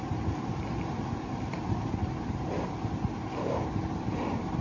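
Steady low rumbling background noise, with faint scrapes and ticks of a metal spoon stirring milk into flour in a plastic bowl.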